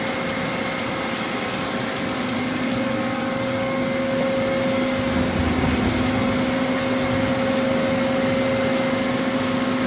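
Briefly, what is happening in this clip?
Hwacheon Hi Eco 31A CNC lathe running under power: a steady machine hum carrying several steady tones.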